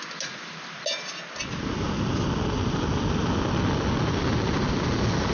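Two light metallic clinks, then a screw-top canister backpacking stove burning steadily under a pot, its flame making a steady rushing hiss that starts about one and a half seconds in.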